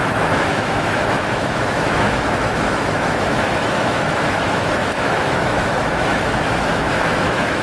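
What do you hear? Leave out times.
Steady rushing airflow noise on a Boeing 747 flight deck at cruise at 33,000 feet, with a faint high whine held underneath.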